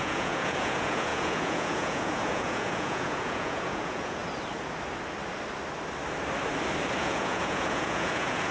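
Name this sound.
ocean waves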